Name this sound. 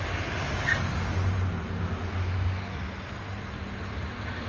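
road traffic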